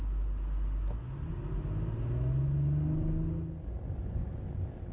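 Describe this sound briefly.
Audi RS 4 Avant's 2.9-litre twin-turbo V6 with sports exhaust.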